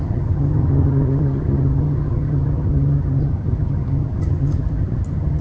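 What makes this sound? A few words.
engine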